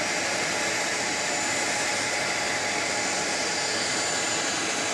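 Bombardier CRJ-200's rear-mounted General Electric CF34 turbofan engines at taxi power: a steady high whine over a loud rushing hiss.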